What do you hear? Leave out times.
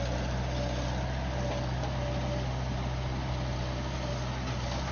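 Bobcat skid-steer loader's engine running steadily as the machine drives off dragging a long wooden pole on a chain, with a faint steady whine above the engine.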